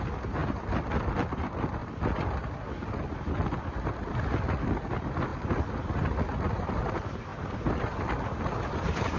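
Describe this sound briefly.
Wind rushing over a microphone held out of the window of a moving passenger train, over the steady rumble of the coach running along the track.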